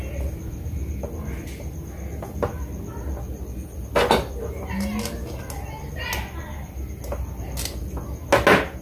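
Small metal parts being handled: a few sharp clicks and taps as screw terminals are pushed into a plastic pen handle and gripped with pliers. The loudest clicks come near the end.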